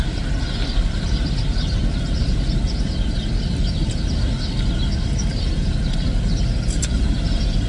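Birds chirping outside over a steady low rumble, with a couple of faint clicks about seven seconds in.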